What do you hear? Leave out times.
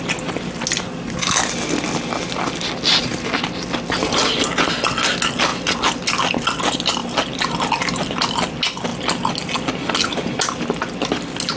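Close-miked biting, crunching and chewing of crispy fried chicken, with a dense run of sharp irregular crackles and a few louder crunches.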